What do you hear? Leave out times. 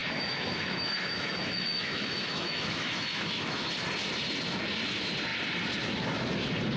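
Business jet's engines running.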